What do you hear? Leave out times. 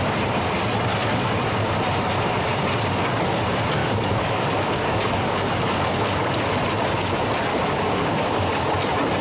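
Ore-crushing plant machinery running: a steady, loud mechanical clatter and rumble of crushers and belt conveyors, without pause.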